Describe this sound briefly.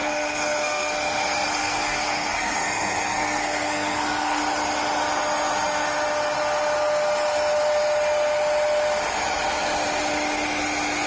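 CNC router spindle cutting into a wooden door panel.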